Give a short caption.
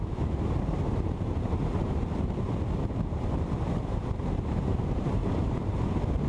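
Steady wind rush on the microphone of a bass boat running at speed, mixed with the drone of its 150 hp outboard motor and the hull's water noise.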